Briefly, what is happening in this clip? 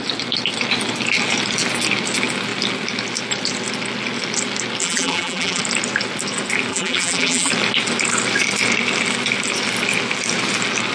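Oil sizzling faintly in a hot cast-iron skillet.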